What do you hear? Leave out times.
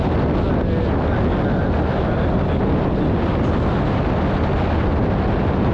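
Motorbike riding along a road: a steady rush of wind on the microphone over the engine's steady hum.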